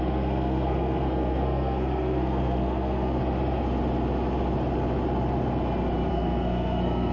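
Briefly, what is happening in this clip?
Kubota compact tractor's diesel engine running steadily while plowing snow.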